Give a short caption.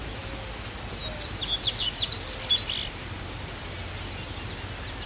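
Insects keeping up a steady high-pitched trilling chorus.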